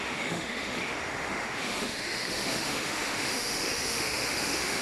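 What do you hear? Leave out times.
Steady rush of wind over the onboard camera of a Multiplex Heron RC glider in flight, with a high whine that rises and falls in pitch several times.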